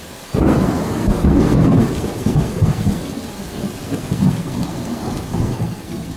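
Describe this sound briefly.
Thunderstorm: rain falling.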